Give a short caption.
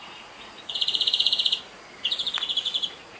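European greenfinch singing.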